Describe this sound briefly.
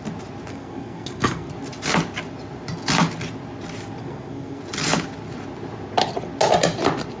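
Kitchen knife knocking on a cutting board as an onion is cut, in separate strokes.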